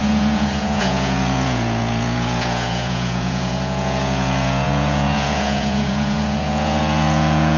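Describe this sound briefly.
Petrol brush cutter fitted with a homemade disc blade cut from 1 mm steel, running steadily while mowing tall dry grass.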